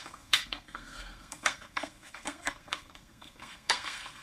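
Sharp, irregular plastic clicks and knocks of a Cybergun FN M249 Para airsoft replica, with its nylon-fibre polymer body, being handled. There are about a dozen of them, with the loudest about half a second in and just before four seconds in.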